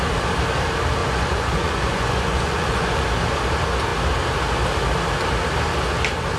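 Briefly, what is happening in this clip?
Steady background hum and hiss of room noise, heaviest in the low end, like an air conditioner running.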